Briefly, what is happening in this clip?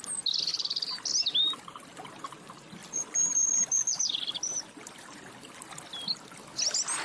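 Several small birds calling and singing: high whistled glides and quick trills of short notes.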